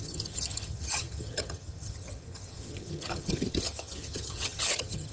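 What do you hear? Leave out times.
Scattered, irregular crunching and crinkling noises.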